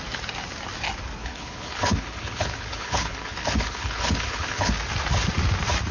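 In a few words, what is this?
knife chopping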